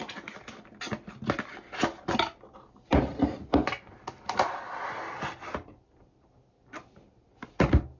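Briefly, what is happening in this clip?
Paperboard product boxes being handled and opened on a countertop.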